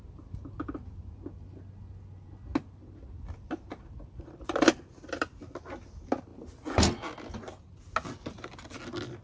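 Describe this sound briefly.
Hand screwdriver turning screws into the plastic case of a 36-volt lawnmower battery pack, with the case being handled and pressed together: irregular clicks, scrapes and taps of metal on plastic and a few louder knocks.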